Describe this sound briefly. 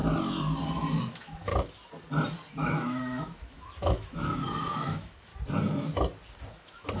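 A sow and her newborn piglets calling while the piglets suckle.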